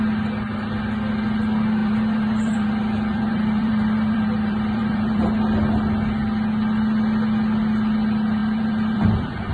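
Refuse collection truck running with a steady, one-pitched hum that stops with a small knock near the end.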